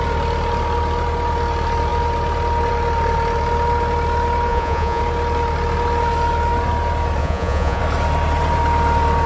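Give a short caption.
IMT 565 tractor's diesel engine running steadily under load while pulling a plough, with a steady whine above the low engine drone.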